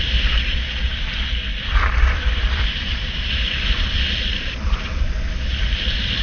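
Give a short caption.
Skis sliding and carving over packed snow, a steady hiss.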